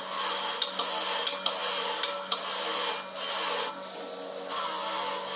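An electric grinder's disc running with a steady hum while an alternator housing is held and rubbed against it, giving a continuous rasping scrape. A few sharp clicks come in the first half.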